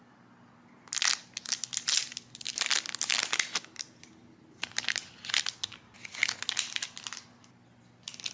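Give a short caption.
Food packaging and wrappers being handled.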